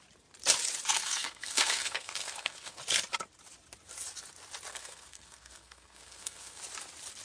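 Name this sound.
leaf rustling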